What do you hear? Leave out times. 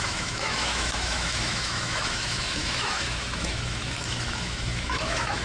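Duck curry sizzling in a metal pot as a long metal spoon turns the pieces, with scattered scrapes and knocks of the spoon against the pot.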